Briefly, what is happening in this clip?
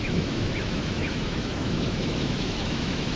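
Distant thunder rumbling low under a steady stormy wind, swelling a few times.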